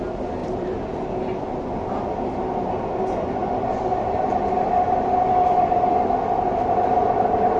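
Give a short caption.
Dubai Metro train running, heard from inside the car.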